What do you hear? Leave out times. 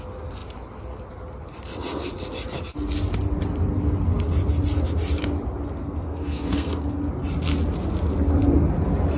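A long knife cutting and scraping through a whole salmon, heard as many short rasping strokes.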